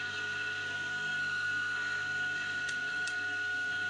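Standard, unmodified 2 hp electric motor running unloaded off an inverter: a steady high-pitched whine over a low hum, growing slightly louder about a second in.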